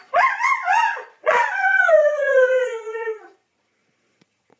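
Northern Inuit dog howling: a few short wavering howls, then one long howl that slides slowly down in pitch and stops about three and a half seconds in.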